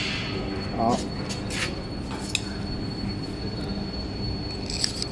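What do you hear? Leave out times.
Steady low background hum with a faint, thin high-pitched whine, broken by a few light clicks and brief rustling handling noises.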